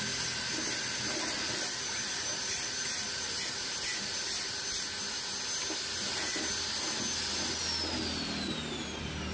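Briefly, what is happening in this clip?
Electric power-tool motor running steadily.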